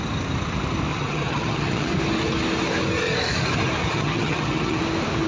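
Street traffic noise beside a queue of stopped cars and a coach bus, engines idling, with a steady hum and a brief louder rush of noise about three seconds in.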